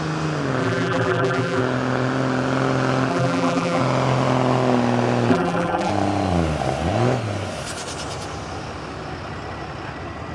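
Dodge Ram 2500's 5.9-litre Cummins inline-six turbodiesel pulling hard under load, its pitch sagging slowly as the load builds. The engine sound falls away sharply about seven seconds in as the pull ends, leaving a steady background noise.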